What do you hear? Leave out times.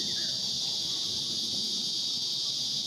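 Steady, high-pitched drone of insects, unbroken throughout.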